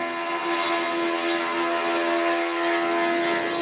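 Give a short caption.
Open-wheel formula race cars at full throttle going past and pulling away down the straight.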